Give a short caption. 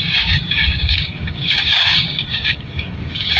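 Several short rustles and crunches of dry grass and fallen leaves.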